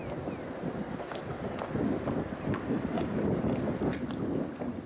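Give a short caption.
Wind buffeting the microphone out on the water, with water lapping at the bass boat's hull.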